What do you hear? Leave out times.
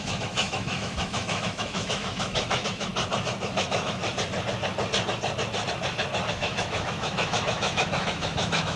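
Southern Pacific 4449, a GS-4 4-8-4 steam locomotive, working at speed with fast, even exhaust chuffs over the low rumble of the train.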